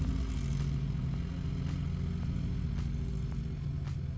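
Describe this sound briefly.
Riding lawn mower engine running steadily under load.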